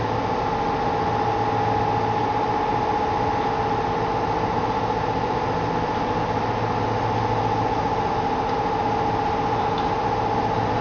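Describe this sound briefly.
Kintetsu 1000-series electric train standing at a station, heard from aboard: its on-board equipment keeps up a steady hum made of several held tones.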